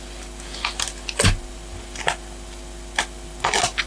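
Scattered small clicks and taps of paper, sticker and fingernails against a tiny planner's card pages as it is handled. About six separate clicks, two of them quickly together near the end.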